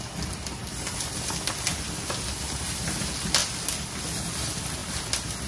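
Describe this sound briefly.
Bok choy sizzling in a hot, oiled wok as it is turned for stir-frying, a steady sizzle with scattered sharp crackles and pops.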